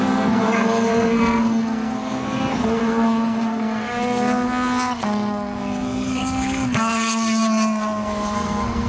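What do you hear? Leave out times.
Mitjet race cars' Renault 2.0-litre four-cylinder engines running hard on track, the pitch climbing and dropping again and again with gear changes and braking as the cars go by.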